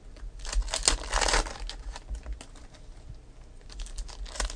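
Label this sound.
card pack wrapper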